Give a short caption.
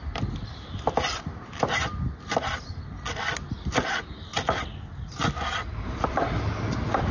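Chef's knife cutting green bell peppers on a wooden cutting board: irregular sharp knocks as the blade strikes the board, with a stretch of rustling in between.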